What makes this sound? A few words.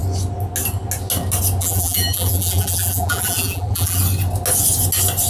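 spoon stirring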